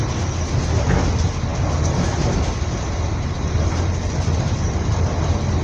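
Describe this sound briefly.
A moving train's steady rumble, heard from inside a passenger car.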